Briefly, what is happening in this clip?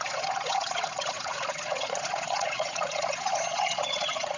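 Water trickling steadily from a small clay-pot fountain into a shallow pond.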